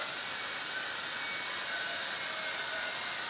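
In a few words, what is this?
circular saw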